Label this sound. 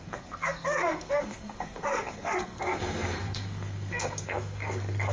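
puppies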